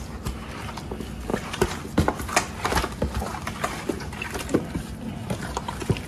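Gloved hands squeezing and turning raw chicken coated in wet jerk marinade in a plastic tub: irregular wet squelches and smacks, several a second.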